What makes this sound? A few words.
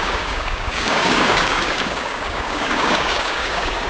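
waves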